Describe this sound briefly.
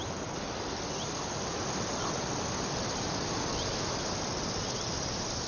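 Insects buzzing in a steady high drone.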